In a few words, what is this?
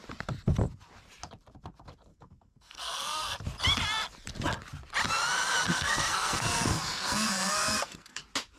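power drill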